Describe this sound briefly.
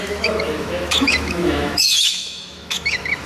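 Peach-faced lovebirds chirping in short, high notes, with two longer harsh, buzzy squawks, while the adults feed their chicks beak to beak.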